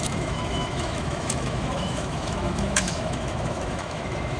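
Steady background noise of a busy supermarket, with one sharp click about three seconds in.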